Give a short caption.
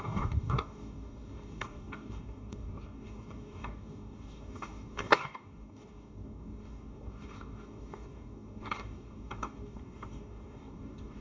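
Plastic toy vehicles being handled and set down on a wooden floor: irregular small clicks, taps and knocks of hard plastic, over a faint steady hum.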